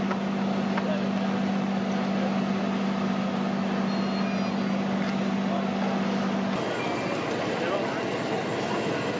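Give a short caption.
Engines running steadily with a low hum, typical of fire apparatus on scene, under voices.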